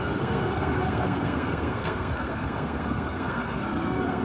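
Steady engine and street traffic noise, with faint engine hum and no distinct impacts or crashes.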